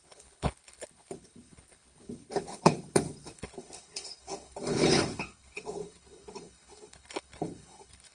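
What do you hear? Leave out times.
Light clatter and rubbing as metal parts and a gasket are handled on a wooden bench.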